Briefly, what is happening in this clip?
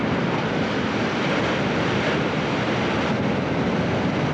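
Steady rushing roar of breaking surf mixed with wind on the microphone.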